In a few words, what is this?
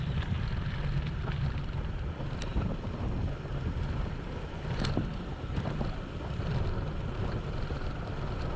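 bicycle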